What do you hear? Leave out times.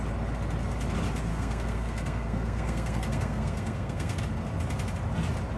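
Scania N94UB bus under way, heard from inside the passenger saloon: its Scania DC9 9-litre diesel engine running steadily, with road noise.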